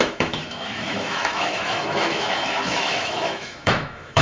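Animal crackers struck together and broken by hand on a cardboard board: a few quick taps at the start, then a sharp crack and a heavier knock near the end as a cracker is crushed.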